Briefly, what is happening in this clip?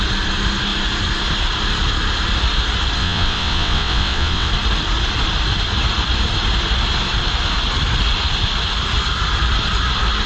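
Racing kart's engine running hard, its pitch rising and falling gently as the kart laps, heard from a helmet-mounted camera.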